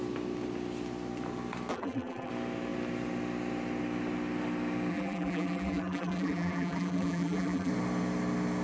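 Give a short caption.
Loudspeaker hum and hiss: the noise of a phono preamp's moving-coil gain stage, with the amplifier at maximum volume and no signal playing. It slowly grows louder.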